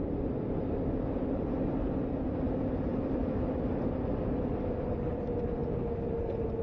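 Honda Monkey's 125cc air-cooled single-cylinder engine running at a steady cruise, with wind rushing over the microphone. The engine note eases down slightly near the end.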